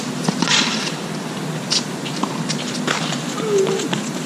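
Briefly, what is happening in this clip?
Tennis rally on a hard court.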